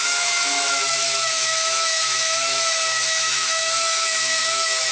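Pneumatic dual-action (DA) sander starting suddenly just after the start and then running steadily at full speed, a steady whine over a loud hiss, as its pad scuffs the primer on a steel wheel arch ahead of the top coat.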